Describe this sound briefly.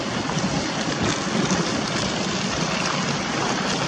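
Diesel engines of sand-laden light dump trucks running steadily as the trucks drive along a wet, muddy track, a continuous engine drone.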